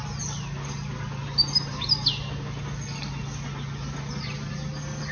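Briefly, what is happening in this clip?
Many short, high bird chirps and calls.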